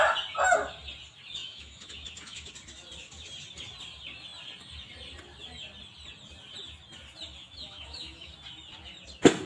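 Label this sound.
angle grinder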